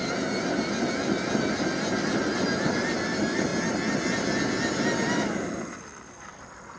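Hand-crank grill blower fan being cranked, a steady rush of air with a wavering whine from its gearing, forcing air into burning hardwood lump charcoal to get it lit fast. It winds down and stops about five and a half seconds in.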